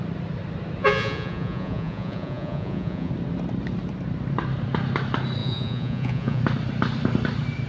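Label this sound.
road traffic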